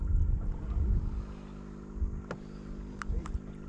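Steady hum of a boat engine, with wind buffeting the microphone, heaviest in the first second or so. Two sharp clicks come near the middle.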